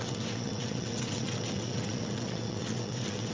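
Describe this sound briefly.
Plastic wrap crinkling and rustling faintly as fingers roll and crimp the edge of a folded pie-crust turnover, over a steady low electrical hum.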